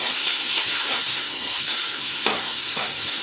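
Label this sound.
frying food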